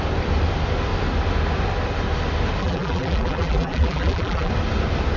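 Steady low rumble of a ro-ro passenger ferry's engines running as she comes alongside the quay, with a faint steady hum over it.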